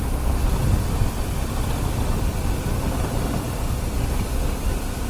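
BMW G 310 GS single-cylinder motorcycle riding down a gravel road: a steady low rumble of engine and tyres under wind rush on the microphone.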